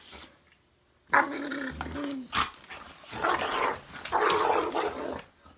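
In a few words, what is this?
dog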